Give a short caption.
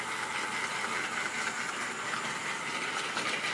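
OO-gauge model train running along the layout's track, a steady rolling rattle of wheels on rail.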